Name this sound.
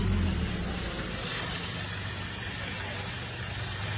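ambulance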